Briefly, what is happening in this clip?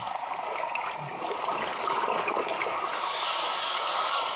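Underwater ambience heard through a camera housing: a steady crackling hiss full of fine clicks.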